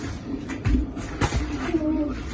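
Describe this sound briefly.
A baby's short babbling vocal sounds.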